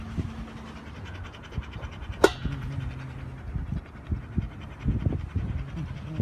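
A rottweiler-type dog panting with its mouth open, in short irregular breaths. A single sharp click sounds about two seconds in.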